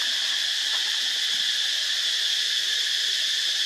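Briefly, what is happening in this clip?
Steady, unbroken high-pitched drone of an outdoor insect chorus.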